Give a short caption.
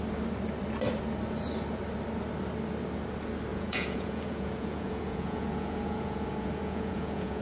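A few sharp clinks of a metal utensil against a cooking pot.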